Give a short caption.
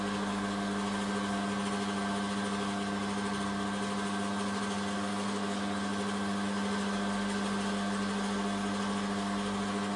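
Electric potato slicer's motor running at a steady speed while it cuts potatoes into wavy slices: a loud, constant low hum with a whirring hiss over it.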